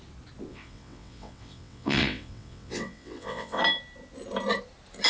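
Metal spoon scraping and clinking against a ceramic bowl, a few separate strokes with a short ring after some of them, the loudest near the end.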